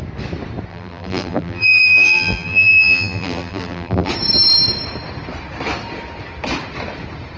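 Freight train of flat wagons loaded with rails rolling slowly on curved yard track, its wheels squealing in high-pitched tones about one and a half seconds in and again around four seconds in. Knocks of wheels over rail joints and points repeat roughly every second underneath.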